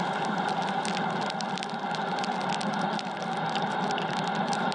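Wahoo Kickr direct-drive bike trainer running steadily under a pedalling rider, an even whir with a constant hum, dotted with many scattered sharp ticks.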